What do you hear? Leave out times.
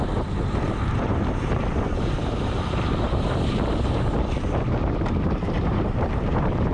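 Wind buffeting the microphone of a bicycle-mounted camera riding at about 22 to 24 mph in a road-race pack: a loud, steady rumble with no let-up.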